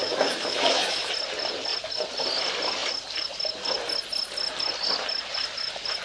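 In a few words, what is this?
cricket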